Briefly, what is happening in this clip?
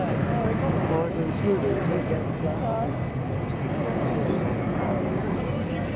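Airbus A340-600 four-engine jet airliner flying low overhead.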